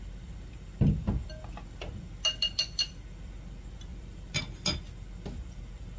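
Wooden chopsticks knocking against a glass mixing bowl of tempura batter. A dull knock comes first, then four quick ringing clinks, then two more a couple of seconds later.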